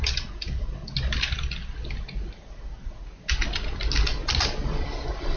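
Computer keyboard typing in two short bursts of keystrokes.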